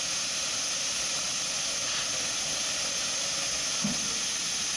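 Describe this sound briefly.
ÖBB Class 1116 Taurus electric locomotive standing with a steady machinery hum.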